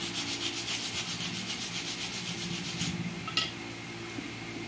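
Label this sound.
rubbing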